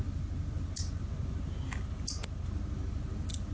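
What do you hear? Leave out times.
Scattered light clicks and taps of the Nautilus Mini vape tank's metal and glass parts being handled and twisted in the fingers, about eight in all.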